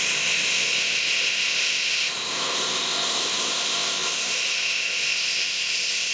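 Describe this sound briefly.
Electric belt grinder running with a steel knife blade pressed into the abrasive belt at the contact wheel. A steady motor whine carries the hiss of the belt cutting the bevel, with a couple of brief dips where the pressure eases.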